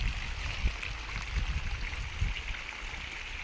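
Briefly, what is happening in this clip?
Irrigation water trickling steadily through flooded vegetable beds, with occasional low rumbles.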